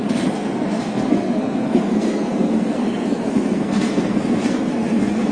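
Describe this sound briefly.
Express train's passenger coaches rolling through a station at speed without stopping, a steady loud rumble of wheels on rail.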